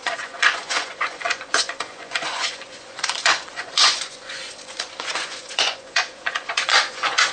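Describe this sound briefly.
Hard plastic Doraemon popcorn bucket being handled and turned over by hand: scattered clicks, taps and light knocks of plastic with soft handling rustle between them, over a faint steady hum.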